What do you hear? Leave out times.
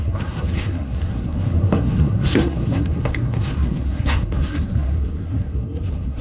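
A 12 mm hex key scraping and clicking in a steel oil-sump drain plug as it is worked loose and unscrewed by hand: a few short, scattered scrapes and taps over a low hum.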